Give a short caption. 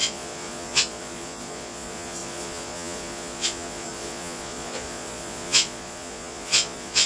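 Steady rain falling, with loud, sharp taps at irregular moments.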